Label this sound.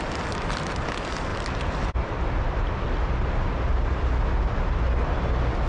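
wind noise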